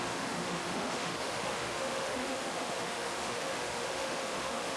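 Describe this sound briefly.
Steady loud rushing noise of a factory floor.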